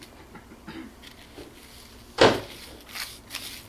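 A single sharp knock about two and a half seconds in, with faint clicks and light rustling of small objects being handled around it.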